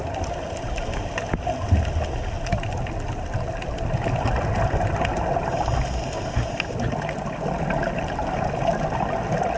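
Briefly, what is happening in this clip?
Underwater sound picked up by a diver's camera: a steady watery hiss and hum with scattered faint clicks.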